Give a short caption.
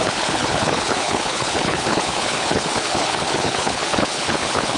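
Steady rush of wind and running noise from a moving diesel train, heard at an open window with the air buffeting the microphone. It is an even rushing noise with no distinct engine tone.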